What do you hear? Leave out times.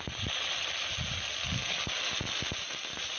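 Cubed eggplant going into hot mustard oil in a steel wok.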